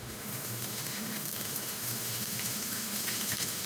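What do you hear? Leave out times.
Ghee ticking faintly in a hot frying pan.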